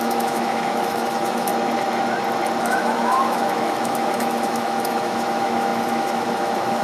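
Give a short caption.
Close-miked eating sounds: soft chewing and squishing of broth-soaked oden pieces, with scattered small clicks, over a steady hum that is the loudest thing throughout.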